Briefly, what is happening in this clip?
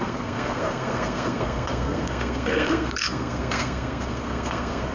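Riot-gear arm guard being strapped onto an officer's arm.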